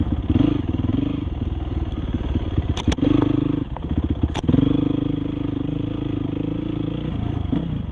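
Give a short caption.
Dirt bike engine running under load on a trail, its revs rising and falling constantly as the rider works the throttle.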